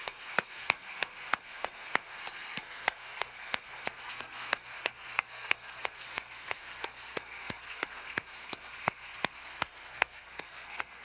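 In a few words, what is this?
applause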